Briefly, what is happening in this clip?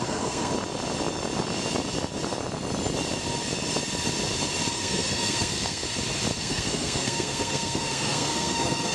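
Diesel locomotive working under load as it shoves a long cut of freight cars, a steady engine drone with a high whine over it.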